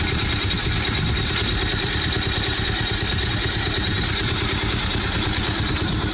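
Bajaj Pulsar 150's single-cylinder four-stroke engine idling steadily, hot after a high-speed run.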